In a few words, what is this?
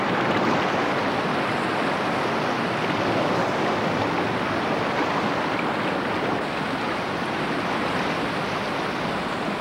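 river rapids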